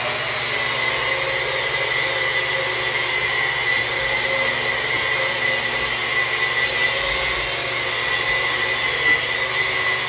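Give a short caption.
Handheld electric polisher spinning a white 3M 4100 Super Shine pad against shower glass, buffing off hard water spots with a peroxide and baking soda compound.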